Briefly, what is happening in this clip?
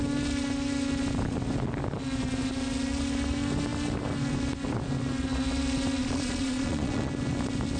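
DJI F550 hexcopter's six motors and propellers buzzing at a steady pitch while it hovers.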